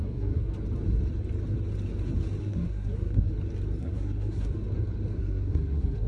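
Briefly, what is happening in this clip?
Double-decker bus idling while stopped, a steady low engine rumble heard from inside the top deck.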